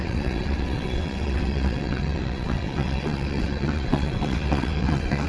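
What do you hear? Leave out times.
Empty coal hopper cars of a freight train rolling steadily past close by. Wheels run on the rail with a continuous rumble and rapid repeated clicking as the trucks pass over rail joints.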